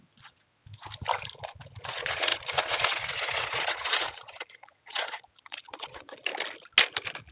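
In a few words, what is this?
water sloshing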